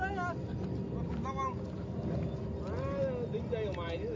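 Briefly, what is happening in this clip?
Outdoor ambience: a steady low rumble with a constant low hum running through it, and people talking now and then in the background.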